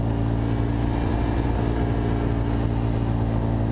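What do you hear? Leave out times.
A motor vehicle's engine running steadily while driving.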